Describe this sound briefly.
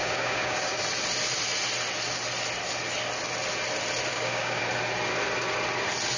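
Dyson Ball Multifloor vacuum cleaner running steadily with its crevice tool, sucking up rice and small hard debris from carpet: bursts of hissing rattle come and go several times as the grains are pulled through the tool and hose.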